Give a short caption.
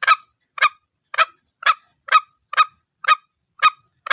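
Green junglefowl calls used as a hunting lure.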